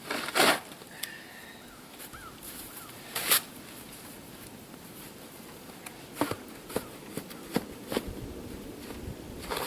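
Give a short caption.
Snow shovel cutting into and scooping heavy snow: a series of separate crunching, scraping strokes.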